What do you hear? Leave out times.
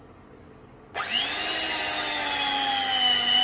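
Electric hand mixer beating sugar into cream cheese.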